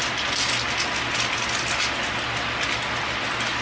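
Light rustling and faint small clicks of small plastic lancets being handled, over a steady low background hum.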